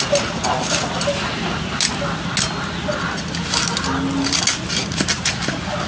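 Knife blade crunching through the crisp fried skin of pork belly on a wooden cutting board: a run of sharp crackles and cracks, the loudest about one and a half seconds in and again near the end.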